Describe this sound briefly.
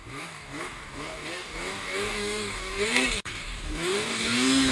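Snowmobile engines running under throttle in deep snow. First one sled is held at high revs; after a sudden cut, another sled's engine revs up and down again and again with throttle blips.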